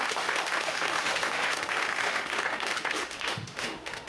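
Audience applauding: many hands clapping, starting suddenly, holding steady for about three seconds and then dying away near the end.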